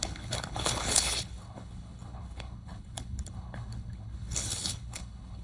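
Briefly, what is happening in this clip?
Thin clear plastic wrapping on a pair of sunglasses crinkling and tearing as it is handled and pulled off, in irregular rustling bursts.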